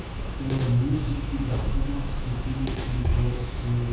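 Computer mouse clicks: a single click about a second in, then a few more in quick succession near the end, over a faint low hum.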